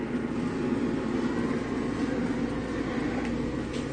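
Steady low hum of large-room ambience, with a few faint clicks over it.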